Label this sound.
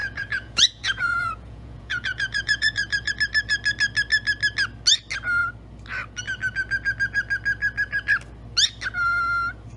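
cockatiel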